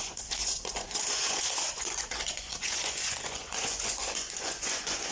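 Paper packaging crinkling and rustling as a dark blue paper envelope is handled and opened, a steady run of small crackles throughout.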